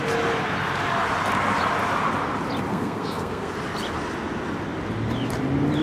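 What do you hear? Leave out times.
City street traffic.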